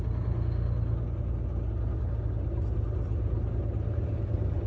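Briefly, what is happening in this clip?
Detroit Diesel 6-71 two-stroke inline-six diesel in a 1959 Walter truck pulling down the road, heard from inside the cab.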